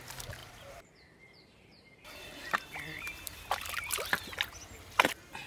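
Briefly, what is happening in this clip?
Hands groping in shallow muddy water, with frequent small splashes, slaps and squelches as they dig through mud for fish.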